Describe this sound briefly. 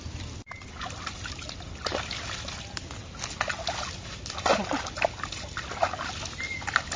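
Hands splashing and sloshing in shallow pond water, with scattered irregular crackles and rustles of dry leaf litter as someone shifts and moves on it.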